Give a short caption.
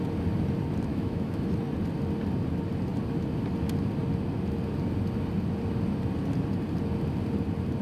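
Airbus A320-200 cabin noise on approach, heard from inside the cabin: the steady rumble of the engines and airflow, with a steady humming tone running through it.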